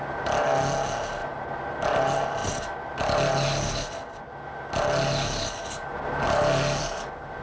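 A turning tool cutting a soft composite plastic pen blank spinning on a lathe, throwing off chips and shavings in about five passes of roughly a second each, with short pauses between them. A steady thin high tone runs underneath.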